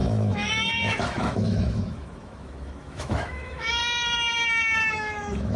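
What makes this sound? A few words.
kitten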